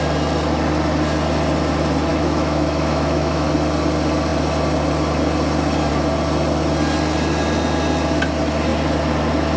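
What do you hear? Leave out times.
Bobcat MT100 mini skid steer's engine running steadily while it powers a hydraulic log splitter, with red oak cracking and splitting under the wedge and a few sharp clicks.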